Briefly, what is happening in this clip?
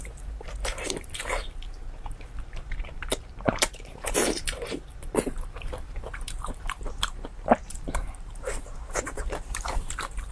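Close-up wet eating sounds: biting, sucking and chewing of soft, saucy braised offal, with irregular smacks and slurps.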